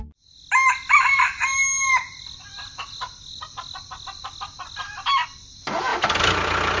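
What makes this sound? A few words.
small motor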